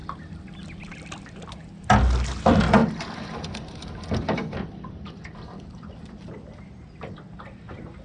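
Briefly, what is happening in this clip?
A hooked grunter splashing at the surface as it is scooped into a landing net beside a small aluminium boat.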